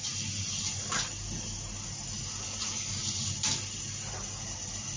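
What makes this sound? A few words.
washing machine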